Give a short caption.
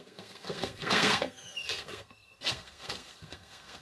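Rustles and knocks from a hand-held phone being moved about as someone walks.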